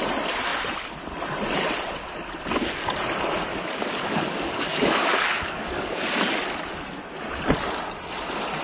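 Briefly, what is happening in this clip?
Small waves washing in over a pebble beach.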